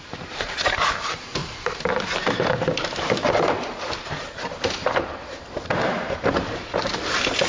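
Irregular clicks, knocks and rubbing of hard plastic as the air filter housing is worked into place by hand and its latches are pressed down over the edge.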